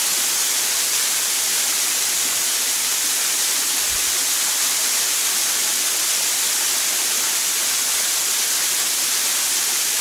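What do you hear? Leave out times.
Small waterfall with two streams falling down a rock face into a shallow pool, a steady hiss of splashing water.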